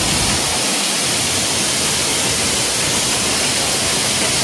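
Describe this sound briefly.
Waterfall plunging into a rock pool.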